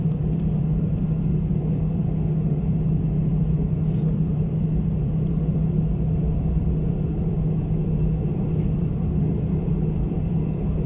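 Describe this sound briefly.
Airliner cabin noise while taxiing after landing.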